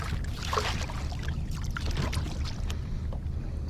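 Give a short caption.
Steady low wind rumble on the microphone with faint water noise, and scattered small clicks and taps as a hooked fish is handled and unhooked from a soft-plastic lure.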